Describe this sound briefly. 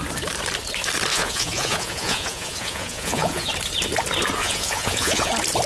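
Clothes being hand-washed in a plastic basin of water, with irregular splashing and sloshing, while water runs from a pipe into an overflowing bucket.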